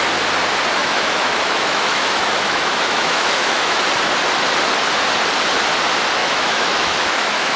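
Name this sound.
stream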